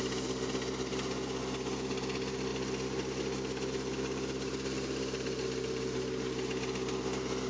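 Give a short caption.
Tractor-driven wheat thresher running steadily under load as wheat is fed in: a continuous, even machine drone from the engine and the belt-driven threshing drum.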